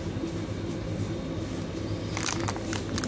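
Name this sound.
plastic packaging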